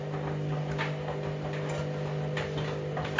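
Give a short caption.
Candy Grand'O Vita front-loading washing machine's motor turning the drum in a wash tumble.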